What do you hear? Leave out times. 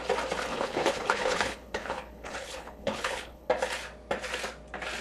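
Metal wire whisk beating thin cornbread batter in a plastic mixing bowl, clicking and scraping against the bowl.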